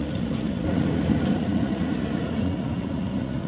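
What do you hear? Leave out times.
A steady low rumbling noise with a few faint clicks.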